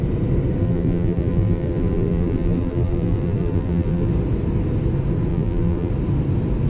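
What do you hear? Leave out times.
Cabin noise inside an IndiGo Airbus A320-family jet airliner descending to land: the turbofan engines and the air over the fuselage make a loud, steady rumble, with a faint steady whine above it.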